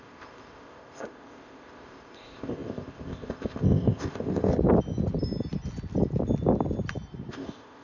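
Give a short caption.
Lug nuts on a golf cart's front wheel being undone with a socket wrench.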